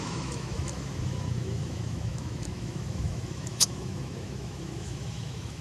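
Low, steady rumble of a distant motor engine, slowly fading, with one sharp click about three and a half seconds in.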